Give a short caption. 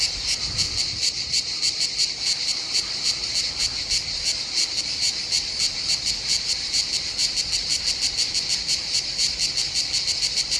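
Cicada singing: a high buzz made of rapid, even pulses.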